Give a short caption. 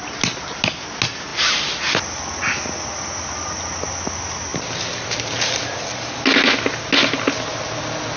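Walnuts being cracked open on a tree stump.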